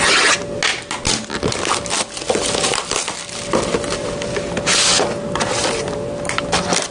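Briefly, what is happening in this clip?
Plastic shrink wrap tearing and crinkling as it is stripped off a cardboard trading-card box, with rubbing and small knocks from the box being handled.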